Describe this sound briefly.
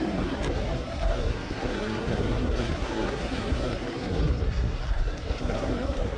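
Wind gusting on the microphone over the wash of small waves on a shallow rocky reef.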